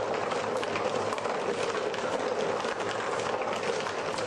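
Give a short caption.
Marbles clattering through a hand-cranked cardboard escalator marble run.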